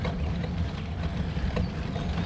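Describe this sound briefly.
Steady low rumble of wind and road noise while riding a road bike uphill.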